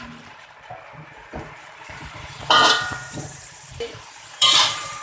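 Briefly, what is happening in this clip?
A metal spatula scraping and knocking against a metal wok as vegetables are stir-fried, in irregular strokes and runs of strokes with pauses between. The wok rings briefly after the sharper knocks.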